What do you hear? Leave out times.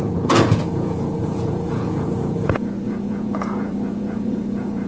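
Steady hum of a kitchen appliance, likely the range hood, under a few knocks and the handling of a cardboard food box.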